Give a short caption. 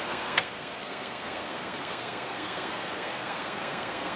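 Steady rushing hiss of water running from a hose into an empty concrete pool, with three brief sharp clicks spread through it.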